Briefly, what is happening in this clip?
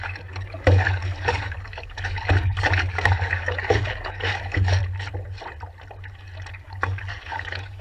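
Paddle strokes and water sloshing and splashing against a stand-up paddleboard, heard close up from the board's deck.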